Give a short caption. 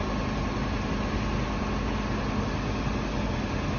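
Tilt-tray tow truck's engine idling steadily, an even low hum with no change in pitch.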